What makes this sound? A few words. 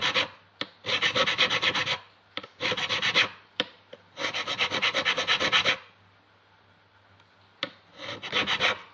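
file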